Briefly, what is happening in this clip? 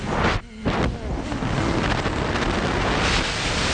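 FPV freestyle miniquad heard from its onboard camera while diving with the throttle chopped: a loud rush of air over the frame and propellers.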